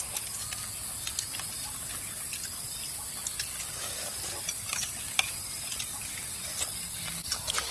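Metal spoons clicking now and then against plates and bowls while people eat, over a steady low rumble, with a louder rustle of eating sounds near the end.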